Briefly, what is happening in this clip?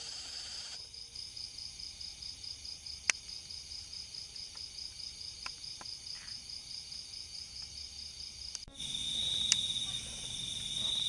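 Night insects: a cricket's steady, evenly pulsing high chirp.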